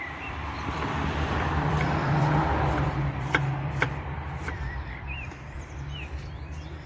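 A vehicle passing, a rushing sound with a low rumble that swells to a peak about one and a half to two and a half seconds in and then eases off. Over it come short, repeated bird chirps and two sharp taps of a knife on a wooden cutting board a little before the middle.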